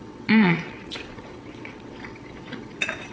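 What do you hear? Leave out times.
Metal fork clinking against a ceramic bowl now and then, about five sharp clicks spread out, with chewing, over a steady low hum.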